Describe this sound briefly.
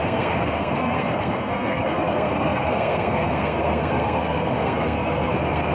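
Passenger train running past on the track, a steady rumble of coaches rolling over the rails.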